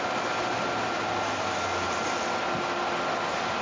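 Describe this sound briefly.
Interior of a stationary metro train: steady hum of the train's equipment with a faint steady tone.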